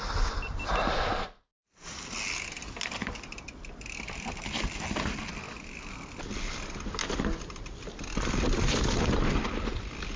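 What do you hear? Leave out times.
Mountain bike rattling down a steep, rocky trail: tyres knocking over rocks and roots, with the chain and frame clattering.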